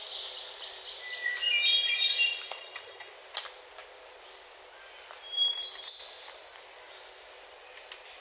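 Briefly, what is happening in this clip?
Hermit thrush singing.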